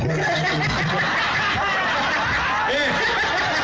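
An audience laughing, many voices at once, with a man calling out "Hei" near the end.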